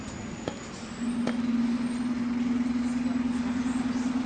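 Scania N230UD double-decker bus heard from on board while driving: engine and road noise with a couple of sharp rattles near the start, then a steady hum that comes in about a second in and holds at one pitch.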